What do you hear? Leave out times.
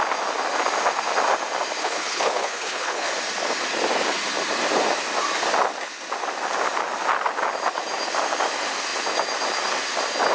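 Freight train of tank cars rolling past close by: a steady rush of steel wheels on rail, broken by frequent clicks and knocks from the wheels.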